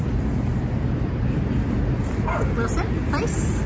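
A dog whimpering and yipping in a few short, high, wavering calls about two and a half seconds in, over a steady low rumble.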